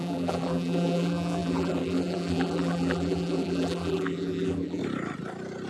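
Motorcycle engine under load climbing a steep, rocky dirt track. Its pitch rises and falls about a second in, then it runs fairly steadily.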